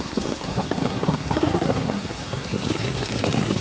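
De Havilland Tiger Moth biplane in flight: its four-cylinder engine and propeller running steadily, mixed with the rush of the slipstream through the open cockpit.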